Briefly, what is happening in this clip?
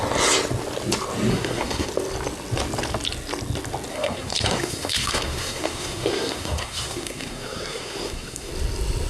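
Close-miked eating sounds of two people eating rice and sambal prawns with their hands: chewing, lip smacks and the wet sounds of fingers in rice.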